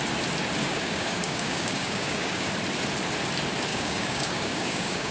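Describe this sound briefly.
Steady rain falling on a paved street and roofs: an even hiss with a few scattered drop ticks.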